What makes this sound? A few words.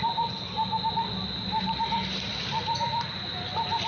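animal call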